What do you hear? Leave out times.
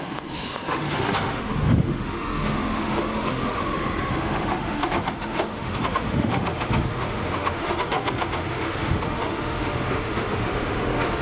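Side-loading garbage truck running close by: its diesel engine idles.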